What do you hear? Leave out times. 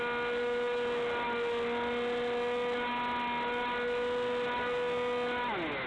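Hobbyzone Stratocam's electric motor and propeller whining, heard from the camera on board the small model plane, with wind hiss.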